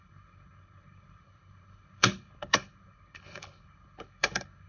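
Steelbook Blu-ray case being handled by gloved hands: about five sharp clicks and taps of discs and plastic disc tray starting about two seconds in, with a short paper rustle from the digital-code insert between them.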